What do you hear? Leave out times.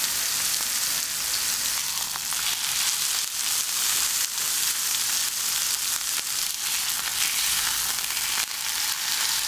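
Beef roast sizzling as it browns in hot oil in a large nonstick skillet: a steady hiss with small crackles.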